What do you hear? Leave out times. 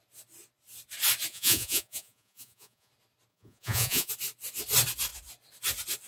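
Chalk pastel rubbed across paper in quick repeated strokes. The strokes come in bursts.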